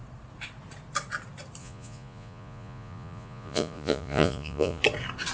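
Stick of charcoal scratching and rubbing across drawing paper in short strokes: a few light strokes in the first two seconds, then a quick run of heavier strokes. A short pitched sound comes right at the end.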